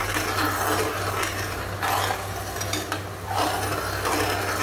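Steel spatula scraping and stirring against the bottom of a coated kadai full of boiling sugar-and-water syrup, a few strokes over the bubbling, with a steady low hum underneath.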